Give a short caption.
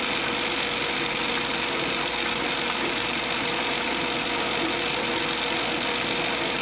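Metal lathe running steadily while a twist drill in the tailstock chuck bores into a tough metal spacer blank spinning in the chuck; an even machining noise with a few steady whining tones.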